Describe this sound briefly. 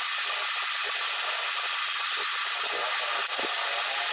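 Steady hiss of background noise.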